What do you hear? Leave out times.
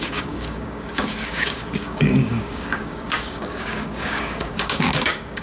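A bone folder rubbing and scraping along paper folded over a cardboard cover, creasing it down, with irregular scrapes and taps from handling the paper and board.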